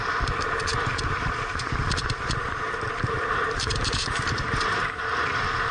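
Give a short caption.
Mountain bike descending a loose gravel track, its tyres crunching over stones and the bike rattling, with clusters of sharp clicks from stones and parts, over a continuous low rumble on the helmet-mounted camera's microphone.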